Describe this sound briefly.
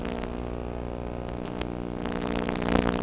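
Loud, steady electrical buzz with many evenly spaced overtones: hum in the recording rather than any sound from the field. Short crackles of noise break through it a few times.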